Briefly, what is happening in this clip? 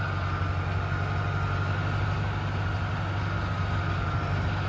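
Caterpillar 621 elevating scraper's diesel engine running steadily at low speed, with a thin high whine over the deep engine note that wavers slightly in pitch.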